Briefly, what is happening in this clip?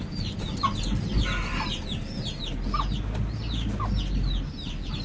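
Caged chickens clucking, with short high falling chirps repeating rapidly throughout.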